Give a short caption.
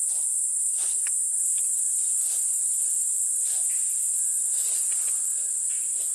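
A steady, high-pitched drone of rainforest insects, with occasional faint clicks.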